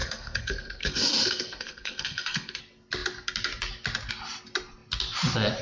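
Typing on a computer keyboard: quick runs of keystrokes with a short pause about two and a half seconds in.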